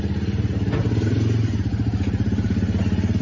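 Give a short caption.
Honda CRF300L single-cylinder four-stroke engine running with an even, rapid pulsing beat.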